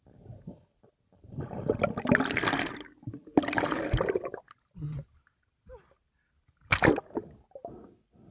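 Water splashing and gurgling around an underwater camera as a freediver rises to the surface, in two long stretches. A short, sharp splash comes about seven seconds in, followed by short water sounds about twice a second.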